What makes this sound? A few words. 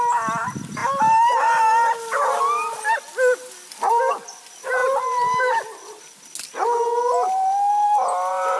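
dog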